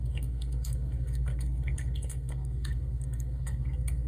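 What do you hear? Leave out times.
Cat eating cat food from a plate, chewing in quick irregular clicks over a steady low hum.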